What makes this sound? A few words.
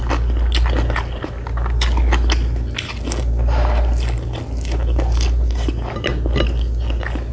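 chewing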